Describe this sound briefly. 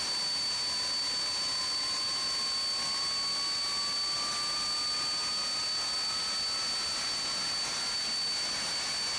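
Rolls-Royce Conway turbofan engines of a Handley Page Victor K2 running on the ground, a loud steady jet rush with a high-pitched whine.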